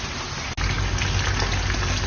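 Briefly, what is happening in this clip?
Minced garlic frying in hot oil in a wok, a steady crackling sizzle, stirred now and then with a silicone spatula.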